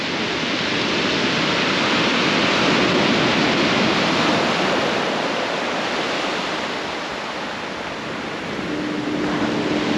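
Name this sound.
ocean surf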